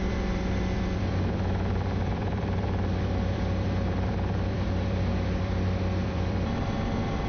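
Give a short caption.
Light helicopter's engine and rotor running steadily, heard from inside the cockpit.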